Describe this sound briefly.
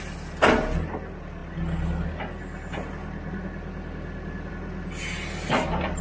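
Backhoe diesel engine running steadily as the hydraulic boom and bucket work, pulling harder in several surges. Sharp metal clanks come from the boom and bucket.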